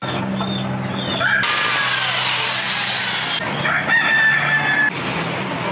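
A rooster crowing, two pitched calls with the second held for about a second, over a steady low hum.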